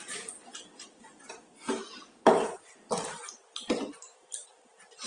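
Spatula scraping and knocking against a stainless steel frying pan: a handful of separate clinks and scrapes, the loudest about two and a half seconds in.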